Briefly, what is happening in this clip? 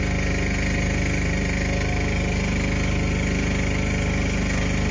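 Engine-driven paddle mixer running steadily under load, churning a batch of hemp hurd for hempcrete.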